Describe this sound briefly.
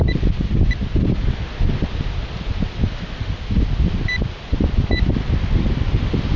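A handheld Garrett pinpointer giving short, high beeps in fits and starts.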